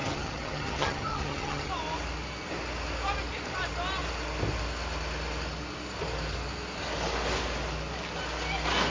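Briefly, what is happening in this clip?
Heavy diesel lorry engine idling steadily, with several loud bursts of hiss over it. Voices can be heard in the background.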